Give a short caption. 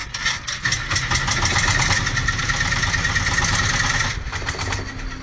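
Small boat's engine running under way.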